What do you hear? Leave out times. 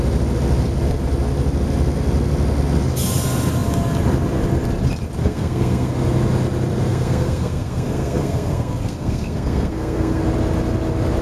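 Volvo Olympian double-decker bus's diesel engine and automatic gearbox heard from inside the bus while it drives.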